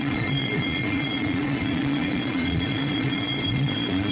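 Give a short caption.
Military helicopter in flight heard from inside its cabin: a loud, steady drone of engines and rotor, with a constant low hum and thin high tones over a dense rumble.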